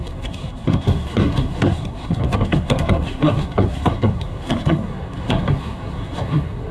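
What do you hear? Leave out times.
Irregular clicks, knocks and rubbing as a 1-pound propane cylinder is handled and fitted into a Mr. Heater portable propane heater, metal and plastic bumping in its holder.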